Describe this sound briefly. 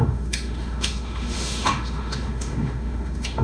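Eating sounds at a table: chewing and mouth sounds, fingers working food on a plate, and a spoon tapping and scraping a ceramic plate in short clicks.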